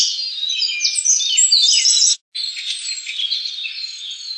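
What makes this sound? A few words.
birds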